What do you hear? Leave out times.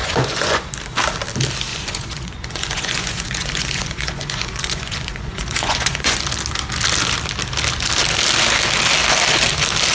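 The laptop's clear plastic protective bag crinkling and rustling as it is handled and unwrapped, with a few sharper clicks.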